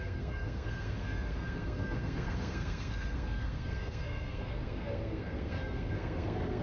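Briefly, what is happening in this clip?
Double-stack intermodal freight train rolling past: a steady rumble of steel wheels on rail with the clickety-clack of well cars passing over the rail joints, and a steady high ringing tone over it.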